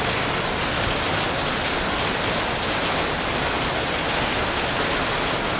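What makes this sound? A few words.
noise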